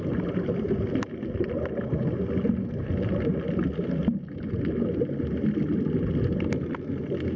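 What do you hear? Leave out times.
Muffled underwater rumble and gurgling of a scuba diver's regulator bubbles, heard by a camera submerged close to him.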